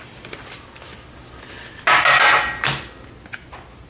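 Trading cards being handled and sorted: a short rustling slide of cards about two seconds in, with a few light clicks around it.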